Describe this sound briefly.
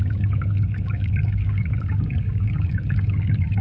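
Aquarium water pump or filter running with a steady low hum, with water trickling and splashing continuously over it.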